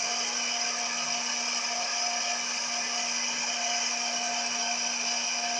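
Media Tech hot-air popcorn maker's fan blowing steadily with a constant whir and a low hum, kernels tumbling in the hot air before any have popped.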